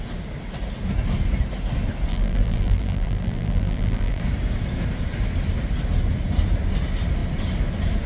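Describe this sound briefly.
A string of open hopper freight cars rolling slowly past during switching: a steady low rumble of wheels on rail, with faint scattered clicks.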